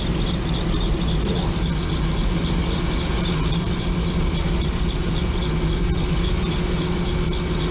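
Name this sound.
brazing torch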